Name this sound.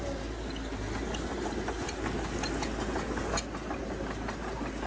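bulldozer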